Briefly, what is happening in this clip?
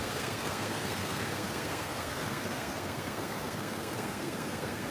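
Water of the Krushuna Falls cascades rushing steadily: a loud, even rush of falling water.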